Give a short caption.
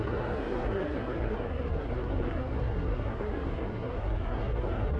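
Motorcycle riding along a road: a steady rush of wind on the microphone over the low drone of the engine.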